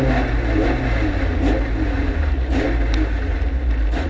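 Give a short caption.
In-cockpit sound of a Honda Civic EG hatchback dirt-track race car.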